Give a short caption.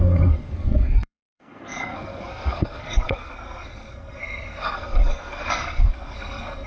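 Shallow seawater sloshing and splashing, with scattered knocks and thumps.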